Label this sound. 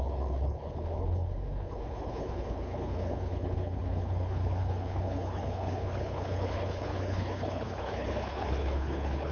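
train engine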